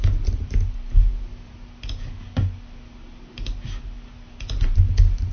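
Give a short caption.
Typing on a computer keyboard: irregular, scattered keystrokes and clicks, some with a dull thud beneath.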